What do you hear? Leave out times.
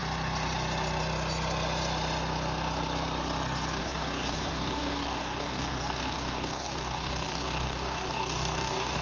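Walk-behind power tiller's small engine running steadily under load as its rotary tines work through the soil.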